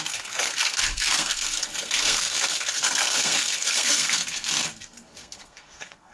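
A sharp knock, then plastic packaging crinkling and rustling as small bicycle parts are unwrapped, stopping about four and a half seconds in.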